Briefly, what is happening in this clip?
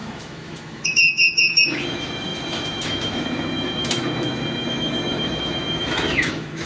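Funicular car's departure warning.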